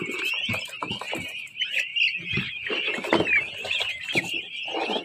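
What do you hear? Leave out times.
A flock of peachicks (young Indian peafowl) peeping all together in a dense, continuous chatter of high chirps, with scattered soft knocks underneath.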